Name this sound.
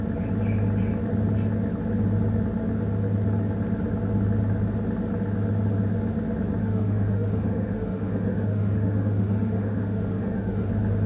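ship engine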